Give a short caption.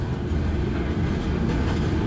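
Freight train cars (tank cars and covered hoppers) rolling past at a grade crossing: a steady rumble and clatter of steel wheels on the rails.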